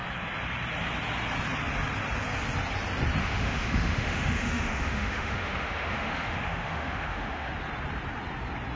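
A convoy of cars driving past on a street: steady road and engine noise that swells about three to five seconds in as the cars go by.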